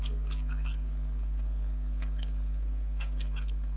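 Steady low mains hum with a scattering of faint, light clicks and ticks from small parts being handled.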